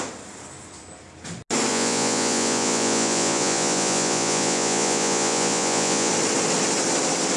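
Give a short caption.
Multi-head industrial embroidery machine running, its many needle heads stitching together in a loud, dense, steady chatter.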